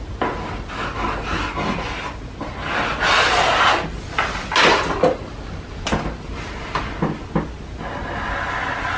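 Pencil scratching and rubbing on construction paper as it traces around a paper cutout, with one sharp tap on the tabletop about four and a half seconds in and a few lighter knocks of paper and pencil being handled. Steady pencil scratching again near the end.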